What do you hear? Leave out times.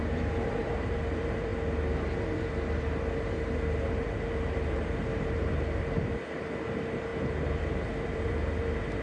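Excursion boat's engine heard on board.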